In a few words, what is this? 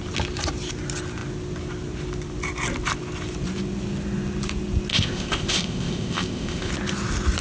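tape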